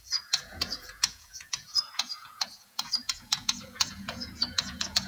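Chalk tapping and scratching on a blackboard as words are written: a faint, quick, irregular run of clicks.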